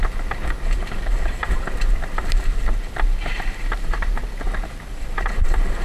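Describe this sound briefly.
Mountain bike riding fast down a rough dirt trail: a continuous rumble and rattle of tyres and bike with wind buffeting, broken by several sharp knocks as it hits bumps.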